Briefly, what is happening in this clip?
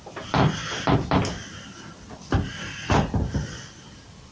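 Beech wardrobe doors being handled and shut against the frame.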